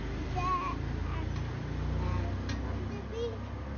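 Short, broken snatches of a young child's voice over a steady low rumble.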